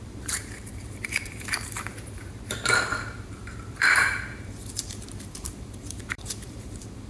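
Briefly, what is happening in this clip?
Hard plastic ball capsule being twisted in the hands: a run of small sharp plastic clicks.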